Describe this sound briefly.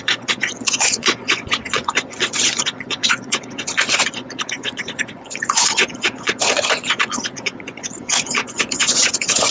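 Close-miked mouth chewing of Lay's potato chips: rapid crisp crunches and crackles.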